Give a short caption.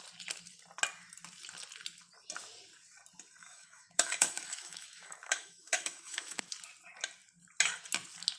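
A hand squeezing and mashing pomegranate seeds in a steel plate to press out their juice: irregular wet squishing and crackling, with fingers rubbing and knocking on the metal plate.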